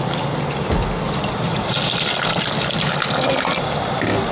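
Bagged fries going into a deep fryer: the hot oil bubbles and sizzles hard, with dense crackling from about one and a half seconds in.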